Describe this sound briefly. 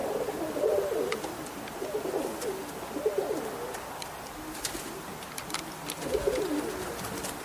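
Domestic pigeons cooing: low, bubbling coos in repeated bouts that come and go with short pauses.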